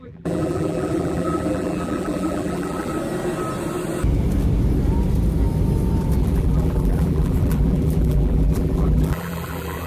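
Cut-together recordings: a steady mechanical hum with a few held tones, then, for about five seconds, the loud steady low rumble of a jet airliner's engines heard from inside the cabin. It ends with a quieter steady hum with low held tones on the airport apron beside a parked Airbus A320.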